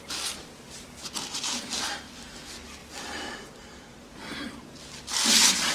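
A man breathing hard in short gasps, with one louder, longer gasp near the end.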